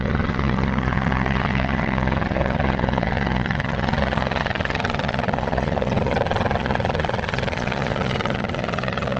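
Helicopter flying: a steady, fast rotor chop and engine noise, with a thin high whine over it.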